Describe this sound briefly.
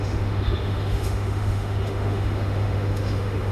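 Birds calling.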